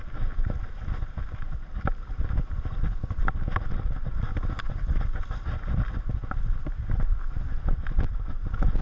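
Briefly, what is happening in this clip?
Mountain bike descending a rough dirt trail at speed: wind rushing over the camera's microphone with a constant low rumble, and frequent knocks and rattles from the bike jolting over the ground.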